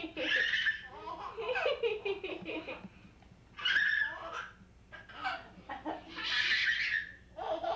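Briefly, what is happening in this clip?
A baby laughing in a string of bursts, some of them rising to high squeals.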